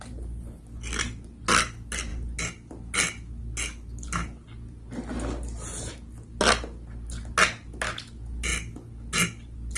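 Close-miked chewing and wet mouth smacks as instant pancit canton noodles and luncheon meat are eaten, in irregular clicks, with a slurp of noodles about five seconds in.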